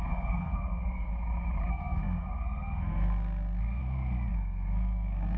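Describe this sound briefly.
Honda Shadow cruiser's V-twin engine running at low speed in slow, dense traffic, its note rising and falling as the bike moves along.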